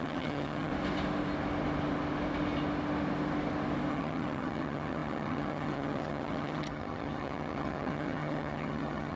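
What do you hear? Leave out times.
LHB passenger coaches passing close at speed.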